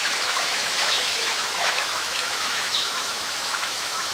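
Steady rush of running water in a polar bear enclosure's pool, even and unbroken, with a few faint short chirps over it.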